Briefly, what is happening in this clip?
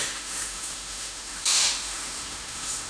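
A pan of tomato stockfish stew simmering and sizzling on a gas burner with a steady hiss, broken by a handful of sharp knocks, about six.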